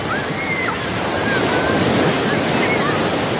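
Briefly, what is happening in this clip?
Ocean surf breaking and washing up a sandy beach, a steady rushing roar of rough waves.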